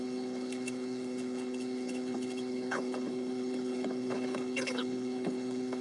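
A steady electrical hum, with scattered light clicks and taps, a few short squeaks about four and a half seconds in, and a sharp click near the end.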